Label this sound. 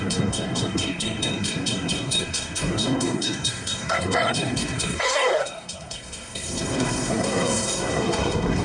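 level crossing bell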